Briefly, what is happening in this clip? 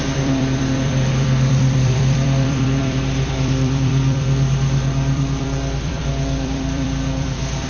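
Stand-on zero-turn mower engine running steadily at mowing speed with the blades cutting grass, a constant engine drone that barely changes as the mower moves around the lawn.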